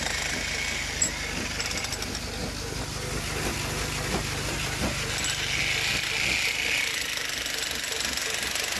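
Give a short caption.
Diesel engine of a JCB backhoe loader running steadily with a knocking beat, with a few sharp knocks on the stone.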